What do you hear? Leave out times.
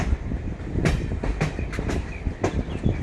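Passenger train running at speed, heard from an open door of a coach.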